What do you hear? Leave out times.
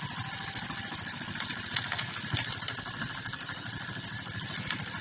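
Wilesco D2 miniature steam engine running, its spring-loaded oscillating brass cylinder giving a faint, rapid, even ticking as the flywheel spins at speed.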